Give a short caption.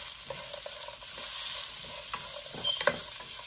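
Ivy gourd strips sizzling in hot oil in a nonstick pot, with a steady hiss. A wooden spatula stirs them, knocking and scraping against the pot many times.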